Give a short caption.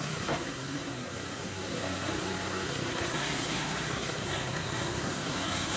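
Small gasoline engine of a Wallenstein log splitter running steadily at idle.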